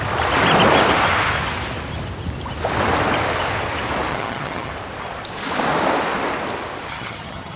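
Small waves washing onto a sandy shore: three soft swells of surf, each rising and fading over about a second, roughly every two and a half to three seconds.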